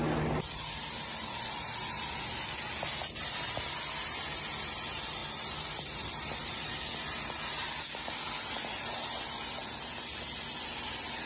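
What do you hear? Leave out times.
Gravity-feed compressed-air paint spray gun hissing steadily as it lays on a coat of automotive base coat.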